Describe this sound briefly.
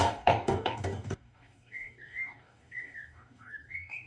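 Green-cheeked conure chirping.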